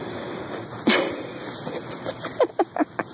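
A puppy tussling with its leash and a plush toy: short huffs and scuffles, with a quick run of clicks about two and a half seconds in.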